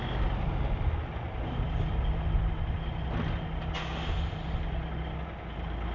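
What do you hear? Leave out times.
1984 Peterbilt 362 cabover's diesel engine running as the truck is driven, with a steady high whine over the engine and its note shifting a few times.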